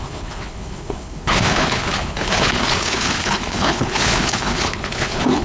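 Crinkling, rustling handling noise with scattered clicks, starting about one and a half seconds in, with one sharper knock near the end.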